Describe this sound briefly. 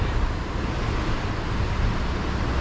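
Tourist road train running: a steady low engine hum under an even rush of road and wind noise.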